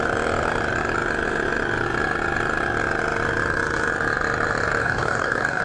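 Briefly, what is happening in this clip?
Portable tyre air compressor running steadily, pumping air through a hose into a car tyre whose leak has been sealed with silicone.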